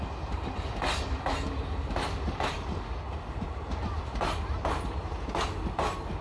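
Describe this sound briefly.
Express train of Indian Railways passenger coaches rolling past close by.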